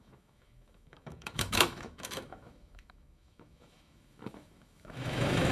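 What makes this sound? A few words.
handling noise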